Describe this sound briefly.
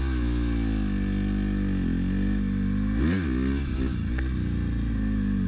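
Dirt bike engine running under the rider.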